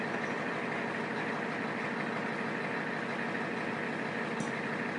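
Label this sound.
truck engine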